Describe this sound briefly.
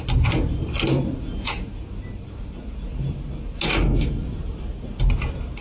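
Small green-painted metal hatch door with a rim lock clanking shut and being opened again several times, with latch clicks.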